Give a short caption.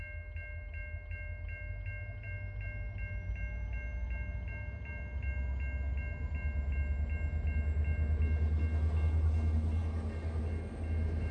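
A freight train of container wagons passes a station platform, its wheels clattering over the rail joints. After a short cut, level crossing bells ring steadily and fast while a yellow diesel freight locomotive and its wagons pass through the crossing.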